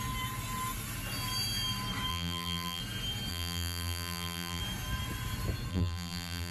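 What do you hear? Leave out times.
Railroad tank cars of a freight train rolling slowly past, their wheels squealing in steady high tones against the rails on the curved connection track over a low rumble from the trucks.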